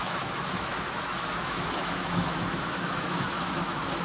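Model freight train rolling past on the track: a steady rumble and rattle of many wagon wheels running over the rails and turnouts.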